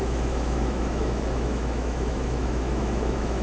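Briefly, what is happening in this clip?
Steady low machine hum with a dense rumbling noise, unchanging, as of laboratory equipment such as an ultramicrotome running.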